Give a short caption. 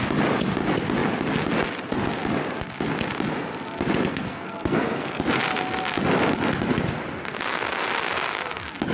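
Consumer (Class C) aerial fireworks: a near-continuous string of sharp bangs and crackles from shells bursting overhead.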